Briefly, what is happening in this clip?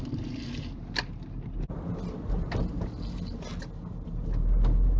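Road and engine noise inside a moving car, recorded by a dash cam across several clips.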